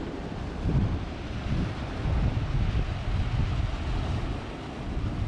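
Wind buffeting the microphone with a loud, uneven low rumble, over the steady wash of ocean surf.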